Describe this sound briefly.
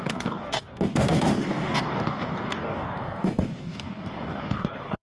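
M2 .50-calibre heavy machine-gun fire.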